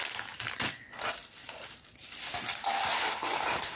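Thin plastic bags and packaging crinkling and rustling as they are handled and pushed back into a packet: irregular crackles, a sharp click about a second in, and denser rustling near the end.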